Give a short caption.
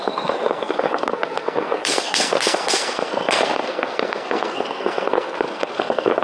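New Year's fireworks and firecrackers going off all around in a continuous barrage of bangs and crackling.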